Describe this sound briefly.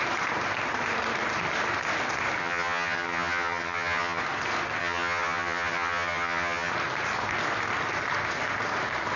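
Audience applauding: steady, sustained clapping from many people.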